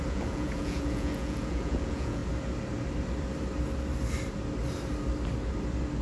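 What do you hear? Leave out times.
EMU3000 electric multiple-unit express train pulling out of an underground station platform: a steady low rumble with a faint hum over it.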